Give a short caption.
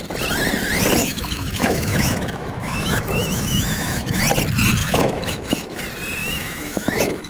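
R/C monster truck's motor and drivetrain whining, the pitch rising and falling as the throttle is worked. A few sharp knocks cut through.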